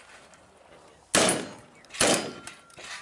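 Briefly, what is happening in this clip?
Gunfire in quick strings.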